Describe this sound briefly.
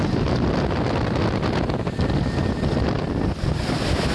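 Force 10 gale wind blowing hard across the microphone in a loud, uneven, continuous buffeting, over the rush of storm surf breaking on a stone breakwater.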